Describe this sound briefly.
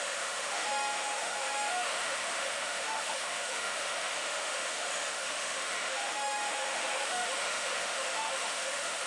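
Doosan DNM vertical machining centers milling metal workpieces: a steady, noisy cutting sound with faint thin whines.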